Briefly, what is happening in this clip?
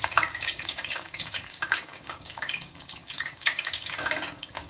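Bread pakora sizzling in hot oil in a steel pot, with a steel slotted spoon clinking and scraping against the pot as it turns the pakora.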